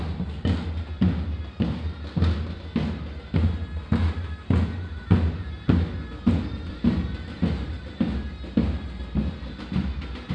cologne, alteburger wall, kurdische hochzeit
kurdische hochzeitsfeier mittags auf der strasse, trommler und schalmaispieler
soundmap nrw: social ambiences/ listen to the people - in & outdoor nearfield recordings